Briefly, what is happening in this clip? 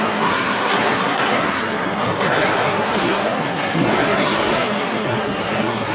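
Ice hockey play on a rink: a continuous rush of skates on the ice over a steady low hum.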